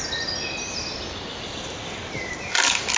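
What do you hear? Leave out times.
Axe chopping into wood.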